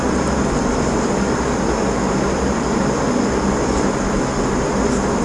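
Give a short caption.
Steady background hiss with a low hum underneath, unchanging throughout, like a fan or air-conditioner running near the microphone.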